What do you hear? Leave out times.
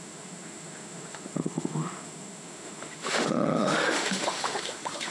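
Water splashing and sloshing with scattered clicks and rustles of handling.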